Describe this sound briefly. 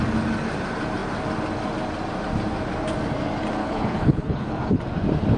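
A vehicle engine running steadily, with wind buffeting the microphone in uneven low gusts.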